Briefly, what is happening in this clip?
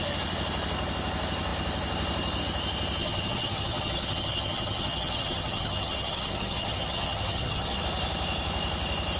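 Sawmill saw running steadily: a loud, continuous mechanical noise with a high hiss that swells and drops a few times.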